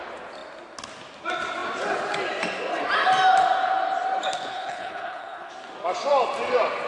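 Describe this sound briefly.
Indoor youth football match in a large gym hall: voices calling and shouting throughout, mixed with the thuds of the ball being kicked and bouncing on the wooden floor.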